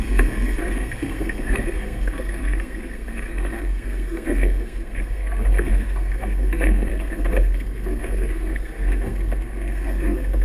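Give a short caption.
Race committee boat motoring slowly: a low, steady rumble with water churning and splashing in its wake.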